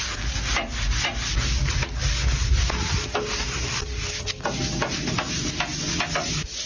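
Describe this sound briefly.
Stiff-bristled plastic brush scrubbing a white tub coated in gritty cleaning paste, in quick repeated back-and-forth strokes.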